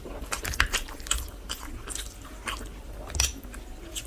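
Close-up chewing of chicken and khichuri rice by hand: a quick, irregular run of wet clicks and smacks from the mouth.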